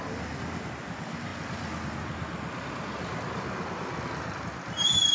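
Steady road and wind noise from a vehicle moving along a town street. About four and a half seconds in comes a loud, high-pitched squeal lasting about a second.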